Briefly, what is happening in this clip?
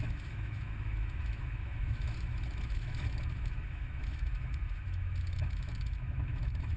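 Off-road vehicle driving slowly along a rutted dirt track, giving a steady low rumble of engine and tyres on rough ground, with a few faint knocks.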